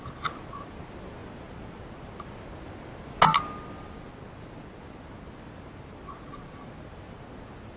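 A sub-12 ft-lb .25 BSA Scorpion SE pre-charged air rifle firing once about halfway through: a sharp crack followed almost at once by a second smack. A few faint clicks come before and after.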